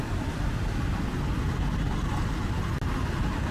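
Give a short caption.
Steady city street traffic: a constant low rumble of passing vehicles.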